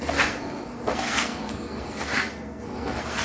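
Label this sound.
footsteps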